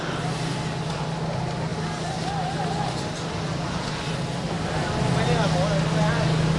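Steady outdoor ambience with an engine humming at a constant pitch, under a noisy wash of sound and faint background voices. The sound grows slightly louder in the last couple of seconds.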